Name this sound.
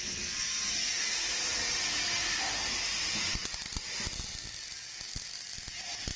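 MIG welder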